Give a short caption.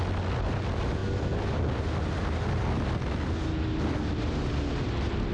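Sport motorcycle engine pulling away and accelerating, its revs climbing and dropping back repeatedly as it goes up through the gears, over a steady rush of wind noise.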